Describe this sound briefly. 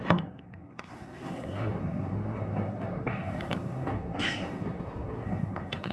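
Dover hydraulic elevator cab in motion.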